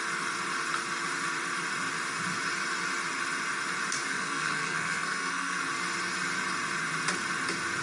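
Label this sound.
hiss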